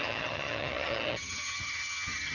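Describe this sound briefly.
Electric hand mixer switched on, its motor whine rising quickly to a steady high pitch as the beaters churn a thick batter in a glass bowl.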